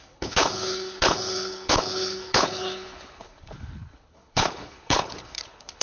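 Pistol shots fired in a practical shooting stage: four shots about two-thirds of a second apart with a metallic ringing tone, typical of hit steel target plates, hanging over them, then a pause and two more shots, followed by a flurry of lighter clicks near the end.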